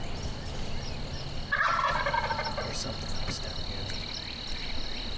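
A wild turkey tom gobbling once, a single rapid rattling gobble about one and a half seconds in.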